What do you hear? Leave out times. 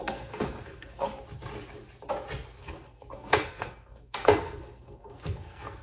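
A spoon stirring chopped vegetables in the stainless steel inner pot of an Instant Pot, with irregular knocks and scrapes against the pot.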